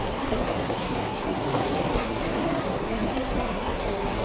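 Ice-cold mountain river rushing fast around and past, a steady rush of flowing water with small waves.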